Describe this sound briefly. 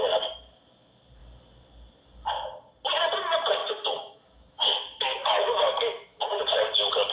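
Speech only: one voice talking in phrases with short pauses, thin and narrow-sounding as if heard over a telephone line.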